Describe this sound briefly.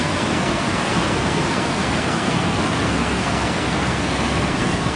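River water rushing and churning over a cascade of white water, a steady loud noise with no breaks.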